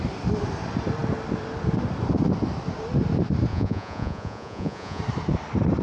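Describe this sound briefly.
Road and wind noise from a moving car.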